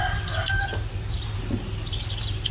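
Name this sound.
rooster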